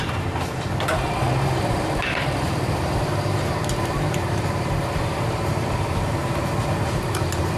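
A wooden pestle knocks a few times in a stone mortar of fried chicken wings. Near the end a spoon taps quickly against a ceramic bowl, about seven sharp ticks in just over a second. A steady low hum runs underneath.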